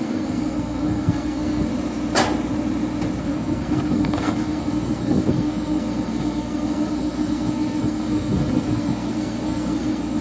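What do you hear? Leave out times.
Komatsu PC200 hydraulic excavator's diesel engine running steadily under digging load as it scoops and dumps soil.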